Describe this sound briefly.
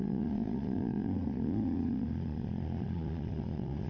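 Dirt bike engine running hard in an off-road race, its pitch rising and falling again and again as the rider opens and closes the throttle.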